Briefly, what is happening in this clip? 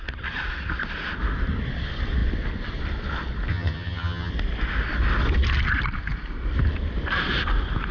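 Whitewater kayak riding a breaking wave: rushing, hissing foam and spray around the hull and paddle.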